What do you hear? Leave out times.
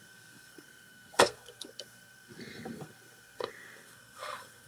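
Lego plastic pieces clicking and rattling faintly as the built figures are handled and set in place.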